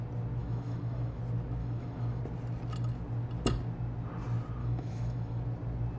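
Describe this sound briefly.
Soft rustling and handling as tulle netting is wrapped snugly around a painted wooden lure held in a small clamp.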